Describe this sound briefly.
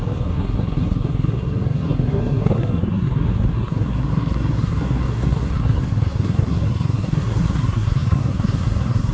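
Small motorcycle engine running steadily at road speed, heard from the rider's seat together with road noise.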